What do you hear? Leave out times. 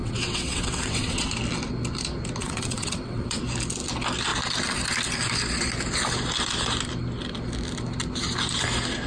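Small scissors snipping paper in short runs of quick cuts, fussy-cutting around a figure on a paper sewing-pattern cover, with the paper rustling as it is turned. Faint.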